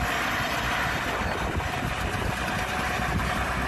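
Komatsu PC120 excavator's diesel engine running steadily as the machine swings its empty grapple back, a low continuous drone.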